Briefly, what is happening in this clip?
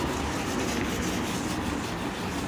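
Whiteboard duster wiping marker off a whiteboard.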